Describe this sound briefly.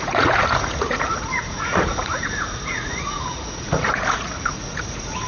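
A hooked fish splashing and thrashing at the side of a small boat as it is landed by hand.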